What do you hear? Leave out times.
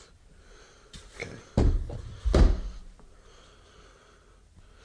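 A person blowing on wet paint on a small canvas, the breath hitting a nearby microphone as rough gusts.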